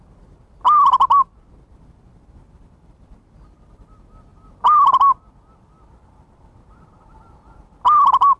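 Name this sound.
dove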